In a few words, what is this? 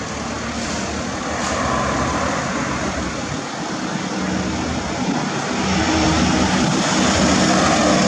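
vehicle engine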